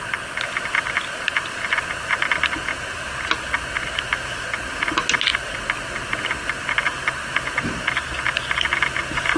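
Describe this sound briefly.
Scattered clicks and taps from a plastic squeeze bottle of thick white glue being squeezed and handled over a plastic tub.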